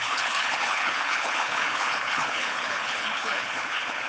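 Audience applauding steadily, the clapping starting to die down near the end.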